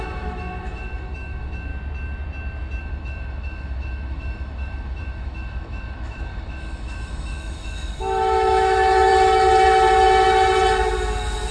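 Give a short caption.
Norfolk Southern freight locomotive horn sounding for a grade crossing.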